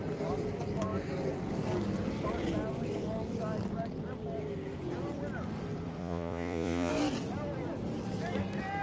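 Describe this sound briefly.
A field of stock cars racing around a dirt oval, engines held at high revs.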